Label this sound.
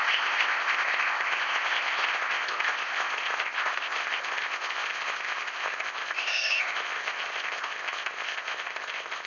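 crowd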